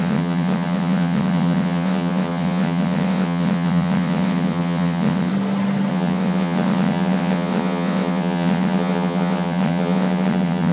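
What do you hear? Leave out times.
Airboat's engine and large air propeller running steadily under way, a loud drone with a strong hum that holds one pitch throughout.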